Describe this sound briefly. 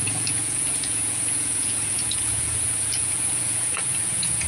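Rural hillside ambience: a steady high-pitched insect drone.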